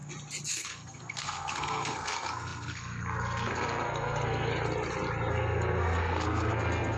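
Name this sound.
vehicle engine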